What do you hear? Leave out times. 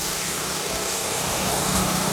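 Road traffic passing.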